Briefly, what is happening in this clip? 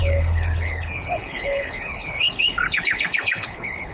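Several small birds chirping and calling.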